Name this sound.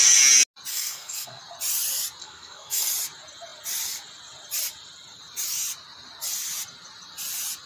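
angle grinder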